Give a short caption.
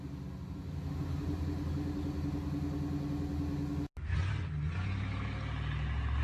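Third-generation Chevrolet Camaro's engine running at its rectangular exhaust tip, a steady rumble.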